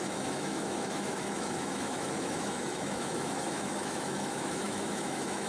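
Steady room noise: an even hiss with a faint hum and no distinct knocks or handling sounds.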